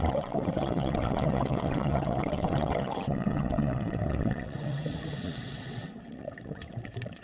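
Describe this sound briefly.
Underwater sound of a scuba diver breathing through a regulator.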